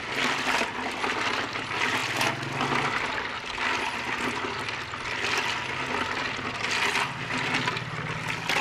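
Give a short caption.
Ice cubes poured from plastic bags into a large glass tank of orange juice, clattering and clinking against each other and the glass and splashing into the juice.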